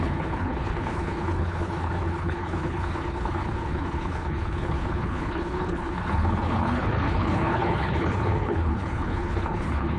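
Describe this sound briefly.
Volvo DH12D 12-litre six-cylinder turbodiesel of a Volvo B12M bus, driving through a ZF Ecomat five-speed automatic, heard from inside the passenger cabin under way. There is a steady low rumble, and the engine note rises in pitch and drops back a few times as the bus pulls and the gearbox shifts.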